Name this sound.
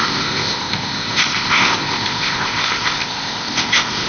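cat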